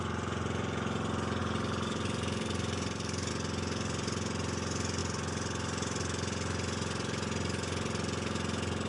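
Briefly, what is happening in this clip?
Engine of a motorized outrigger boat (bangka) running steadily while underway, its pitch and level unchanging.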